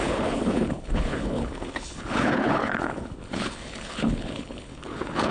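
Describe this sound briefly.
Foam-soaked bath sponges squeezed by gloved hands in soapy water.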